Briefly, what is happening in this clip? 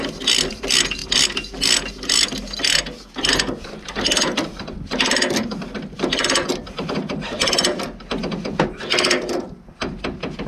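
Ratchet chain load binder being cranked to tighten a chain tie-down.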